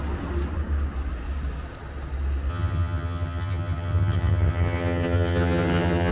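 Low, steady rumble of a motor vehicle engine that swells louder about four and a half seconds in.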